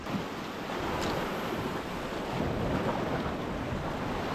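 Sea waves washing and splashing over a rocky shoreline, with wind on the microphone.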